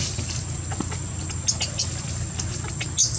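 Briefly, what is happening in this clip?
Newborn long-tailed macaque giving short, high-pitched squealing distress cries in bouts.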